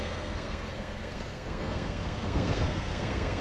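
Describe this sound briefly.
Motor vehicle engine running steadily while travelling, with wind buffeting the microphone.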